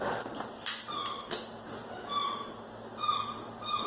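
A pet animal calling with short, repeated high squeaks, about one a second from about a second in, with a few light clicks near the start.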